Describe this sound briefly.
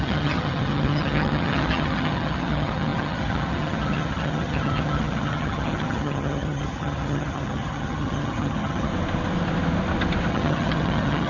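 Komatsu D85E-SS crawler bulldozer's diesel engine running under load as the machine tracks across the dirt and pushes soil with its blade.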